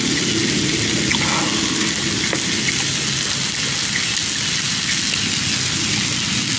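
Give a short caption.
Steady hissing sizzle of steak and juices cooking on a hot stone slab.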